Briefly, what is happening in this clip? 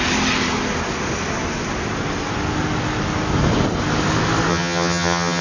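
City road traffic passing: a steady rumble of cars.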